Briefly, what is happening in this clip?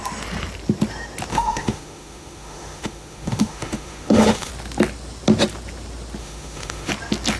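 Fluffy slime being pressed, stretched and folded by hand, giving irregular small clicks and pops.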